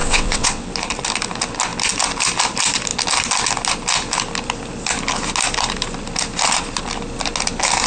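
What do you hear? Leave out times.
Plastic face-turning octahedron puzzle being turned by hand, its faces clicking and clacking as they turn, in quick runs of several clicks with short pauses between.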